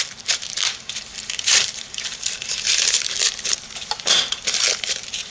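Cling-film plastic wrap crinkling and tearing as it is slit with a utility knife and pulled off a stack of IC socket adapters, with scattered crackles and a couple of sharp clicks, the loudest almost four and a half seconds in.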